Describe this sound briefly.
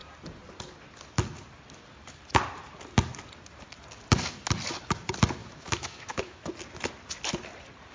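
Basketball bouncing on a wet concrete court while being dribbled: a run of sharp, irregular bounces, with footsteps on the wet surface in between.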